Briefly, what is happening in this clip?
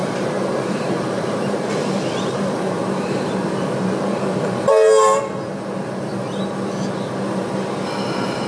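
An electric suburban train standing at the platform gives off a steady hum from its onboard equipment.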